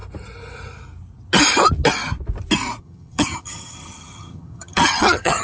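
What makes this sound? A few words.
cough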